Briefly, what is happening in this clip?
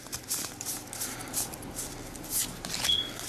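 Magic: The Gathering trading cards from a freshly opened booster pack being flicked through one by one in the hand.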